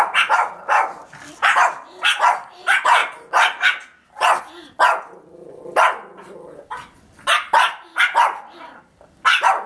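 Small dog barking again and again in short, sharp, irregular barks, several in quick pairs: alert barking at a cat outside the window.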